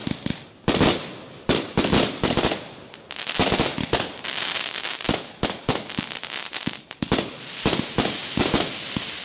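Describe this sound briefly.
Triplex TXB099 multi-shot fireworks cake (264 shots, 0.8–1.5 inch tubes) firing a rapid barrage: shots launching and bursting in quick succession.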